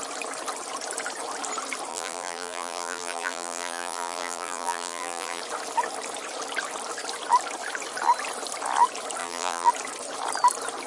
Stefan, a frog from Poland.
Sorry, he is actually a toad!
So, this is a recording of a toad in the pond. I recommend to watch the video, especially the second one, which will explain the bad quality of a second sound.
sound, frog, water, badquality, toads, croak, ambience, noise, frogs, field-recording, pond, toad, nature, ambient